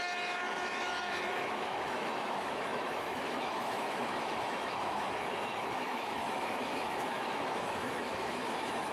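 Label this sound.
train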